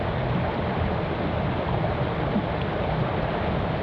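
Steady rush of water pouring over a low concrete ramp and churning in the channel below it.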